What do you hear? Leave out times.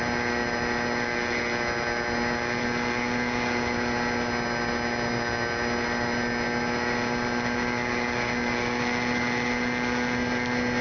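Electric RC plane's motor and propeller whining, heard from a camera mounted on the plane.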